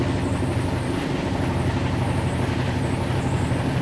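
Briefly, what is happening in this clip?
Passenger train running on the rails, heard from on board.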